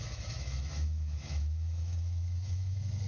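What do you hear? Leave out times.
1967 Dodge Dart GT's 440 big-block V8 running through headers, a 3-inch X-pipe exhaust with turndowns and Flowtech Afterburner welded mufflers: a steady idle.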